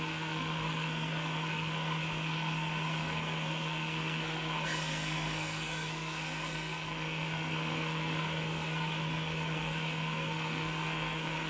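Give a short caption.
Circular table saw running steadily, its blade cutting linden (lime) wood. The motor keeps a steady hum while the sawing hiss brightens and dulls several times.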